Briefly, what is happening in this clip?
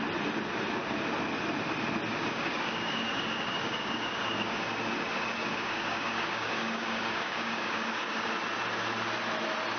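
R160 subway train pulling into the station and braking to a stop, a loud continuous rumble of wheels on rail.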